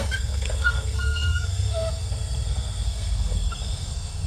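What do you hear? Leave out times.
Outdoor rural ambience.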